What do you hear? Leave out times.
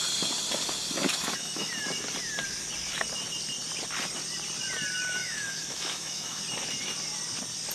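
Footsteps on leaf litter along a rainforest trail, heard as scattered crunches and clicks over a steady high chorus of insects.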